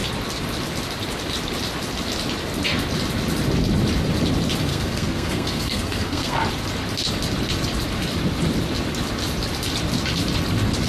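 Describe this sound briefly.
Heavy rain pouring steadily.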